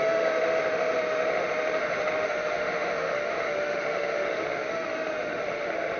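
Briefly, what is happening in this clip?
Honda NSR150's two-stroke single-cylinder engine running at low road speed.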